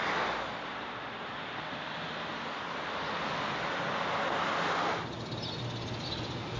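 Street traffic: cars driving past, the tyre and engine noise swelling as one vehicle passes about half a second in and another just after the middle, before it drops away suddenly. A low rumble of traffic builds near the end.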